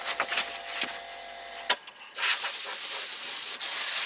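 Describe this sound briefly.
Airbrush spraying paint with a steady high hiss of compressed air.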